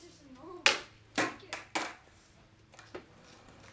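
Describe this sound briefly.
Skateboard on a concrete floor.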